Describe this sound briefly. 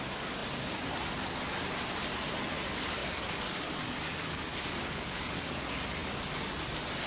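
Water pouring down a sewer waterfall, a steady, even rushing that does not let up.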